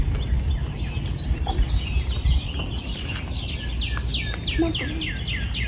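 A songbird singing a quick run of short falling notes, about four a second, starting about halfway through, over a low steady outdoor rumble.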